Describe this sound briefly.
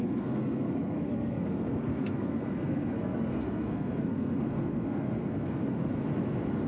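Steady running noise inside a passenger car of a 200 series Shinkansen travelling between stations, a constant low-pitched din with faint steady tones above it.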